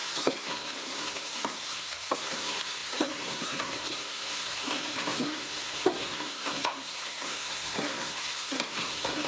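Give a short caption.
Beef chunks and sliced onions sizzling in an aluminium pot, frying in their own juices without oil or water. A wooden spoon stirs them, with frequent short knocks and scrapes against the pot.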